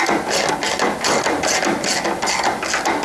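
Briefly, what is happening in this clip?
Hand ratchet on a socket extension clicking in a steady run of quick clicks as bolts are run in and snugged up, not too tight.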